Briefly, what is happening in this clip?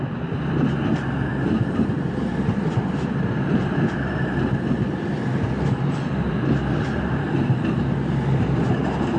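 Class 220 Voyager diesel multiple unit approaching and passing, its underfloor diesel engines humming steadily and growing louder as it nears.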